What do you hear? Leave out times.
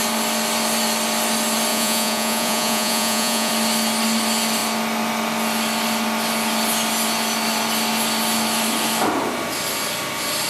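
Plate rolling machine running, rolling a 10 mm steel plate into a curve with a steady hum from its drive.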